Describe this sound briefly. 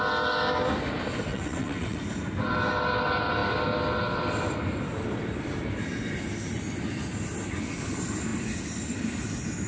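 BNSF double-stack container train rolling past with a steady rumble and clatter of steel wheels on rail.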